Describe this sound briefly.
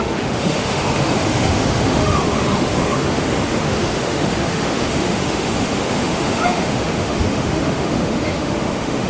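Sea surf: waves breaking and washing onto the beach in a steady, continuous rush.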